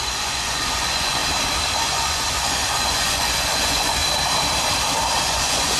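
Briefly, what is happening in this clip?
Slow freight train led by Norfolk Southern GE diesel locomotives approaching, its engines and wheels growing steadily louder as it nears.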